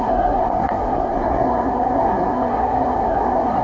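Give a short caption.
Carrier Infinity variable-speed heat pump outdoor unit running in pump-down mode, a steady hum of many even tones from its compressor and fan.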